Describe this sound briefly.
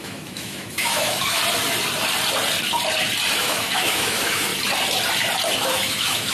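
Tap water running into a steel bowl in a sink while pieces of giloy vine are rinsed by hand.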